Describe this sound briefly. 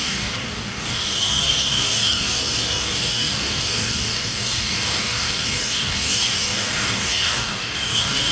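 Steady machine noise.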